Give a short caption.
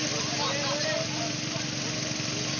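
Heavy artificial rain pouring onto a wet road, an even hiss, over the steady drone of an engine running at constant speed.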